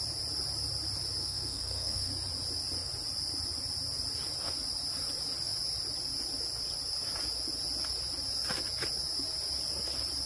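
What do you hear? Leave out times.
A steady, shrill insect chorus runs throughout.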